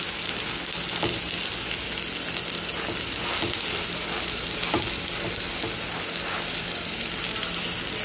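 Beaten egg with green peppers and onions sizzling steadily in a frying pan, with scattered small pops and crackles.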